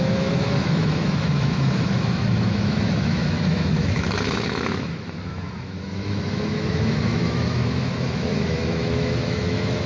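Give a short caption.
A stream of motorcycles riding past one after another, their engines overlapping in a continuous drone. The engine notes rise and fall as each bike accelerates through the junction.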